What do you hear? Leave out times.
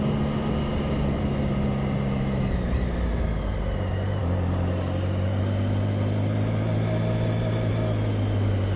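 Triumph Tiger 1050's three-cylinder engine running under way at low revs, with wind noise on the microphone.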